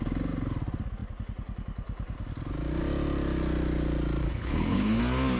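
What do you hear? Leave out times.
Motorcycle engine running as the bike is ridden.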